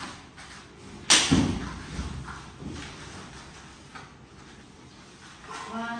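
One sharp, heavy thud on a foam floor mat about one and a half seconds in, as grappling wrestlers land or stamp on it, followed by a few weaker knocks and scuffles of bare feet.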